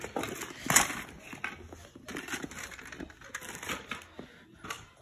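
Plastic toy track pieces and packaging being handled: crinkling and rustling with irregular clicks and knocks, the sharpest knock about a second in.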